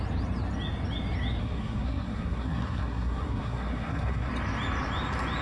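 Small birds chirping in short runs of three quick rising notes, twice, over a steady low rumble.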